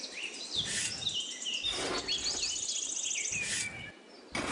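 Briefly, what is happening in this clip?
Small birds chirping and warbling, overlaid by frequent short scrapes and crunches of a small hand trowel digging into sand, the loudest sounds in the clip.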